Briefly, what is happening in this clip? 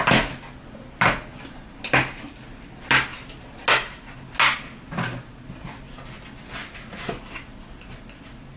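Trading card boxes, tins and packs being handled on a glass counter.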